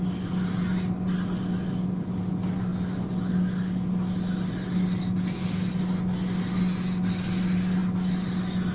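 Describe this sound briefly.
Grill brick scrubbing back and forth over a steel flat-top griddle wetted with lemon juice: a continuous rasping scrape, over a steady low hum.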